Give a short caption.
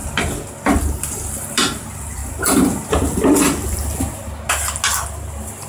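Wooden spatula stirring and scraping a thick, simmered curry in a non-stick pan, with repeated clicks and knocks against the pan and a few heavier thumps, over a steady hiss.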